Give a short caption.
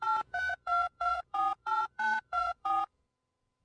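Telephone touch-tone keypad dialing: about eleven quick beeps in an even run, each a pair of tones.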